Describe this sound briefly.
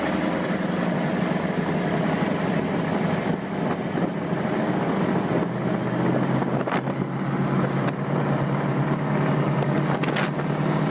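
A 36-foot Skater catamaran powerboat's engines droning steadily at high speed, with wind and water rushing past the open cockpit. The sound grows steadily louder through the run as the wind rush builds.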